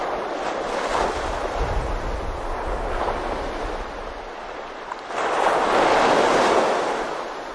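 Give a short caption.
Ocean surf washing onto a beach.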